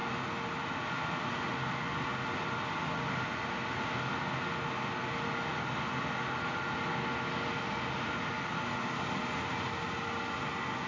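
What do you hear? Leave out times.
Steady roar of a paint spray booth's air extraction together with the hiss of a siphon-feed compressed-air spray gun spraying paint. The level stays even, with a steady hum running through it.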